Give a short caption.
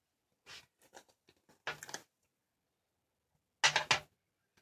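Hair being brushed close to the microphone: a few short swishing strokes with pauses between them, the last one longer.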